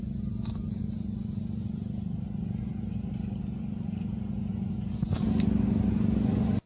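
An engine running steadily with a low hum. It drops a little in level just after the start and comes back louder near the end, with a few faint clicks over it.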